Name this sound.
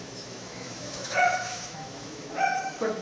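animal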